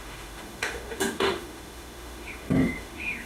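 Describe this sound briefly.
Kitchen clatter of cookware being handled.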